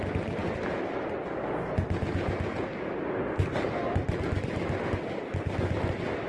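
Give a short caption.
Many machine guns firing together in sustained automatic fire: a dense, unbroken stream of overlapping shots.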